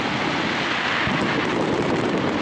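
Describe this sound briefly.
Mascletà aérea fireworks overhead.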